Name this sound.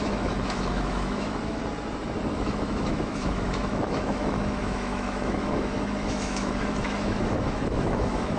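backhoe loader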